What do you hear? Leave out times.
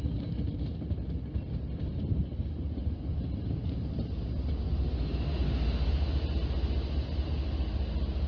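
MBTA commuter train rolling slowly past, its coaches' wheels clacking over the rails, with a faint high squeal now and then.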